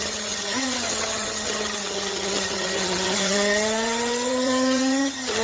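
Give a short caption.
Kreidler 50cc two-stroke racing engine at high revs under hard acceleration, the pitch climbing through each gear and dropping sharply at each of many quick upshifts, with a few stretches where it falls away as the bike slows for corners. Heard from on the bike, with wind hiss.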